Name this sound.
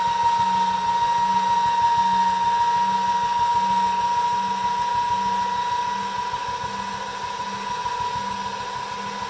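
pasta machine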